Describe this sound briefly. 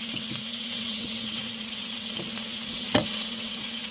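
Lamb chops sizzling in butter and fat in a frying pan, a steady hiss with scattered clicks of metal tongs touching the pan.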